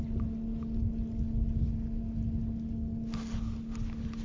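A steady low hum with rumbling noise on the microphone throughout. A little past three seconds in comes a short rustle as a shirt brushes over the camera.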